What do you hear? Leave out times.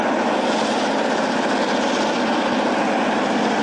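Several Duluth, Missabe & Iron Range diesel locomotives running under power at the head of a freight train, a steady engine drone that holds even throughout.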